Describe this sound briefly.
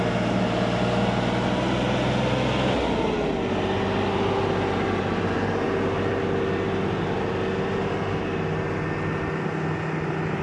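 Landini 105 Power tractor's six-cylinder engine running steadily under the load of a corn silage harvester.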